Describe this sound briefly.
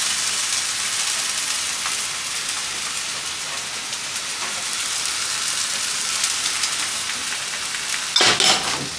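Buckwheat galette batter sizzling in a frying pan over a gas flame, a steady soft hiss.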